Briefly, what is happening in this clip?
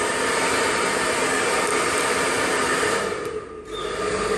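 Pet-grooming blow dryer running with a steady rushing hum.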